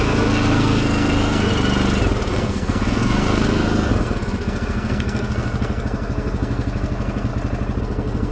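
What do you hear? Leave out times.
A small tractor engine running steadily.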